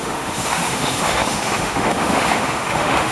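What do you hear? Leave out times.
Motorcycle running at road speed, with wind buffeting the microphone.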